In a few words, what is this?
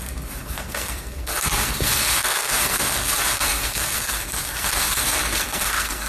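plastic film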